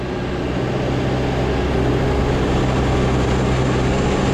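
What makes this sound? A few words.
skid steer engine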